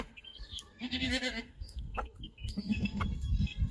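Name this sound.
chicks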